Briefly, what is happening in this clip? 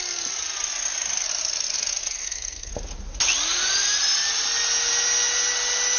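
Angle grinder grinding a metal bracket with a harsh, loud grinding noise.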